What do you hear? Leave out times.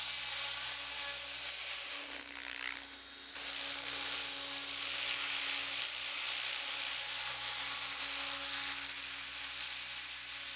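Electric radio-controlled helicopter (Align T-Rex 600 ESP) flying: a steady high-pitched whine from its brushless motor and drive gears over the rush of the rotor blades.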